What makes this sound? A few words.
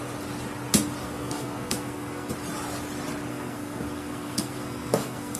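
spoon and pan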